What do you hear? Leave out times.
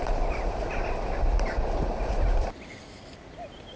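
Outdoor ambience by a river with birds calling, a steady low rumble on the microphone and a couple of sharp clicks.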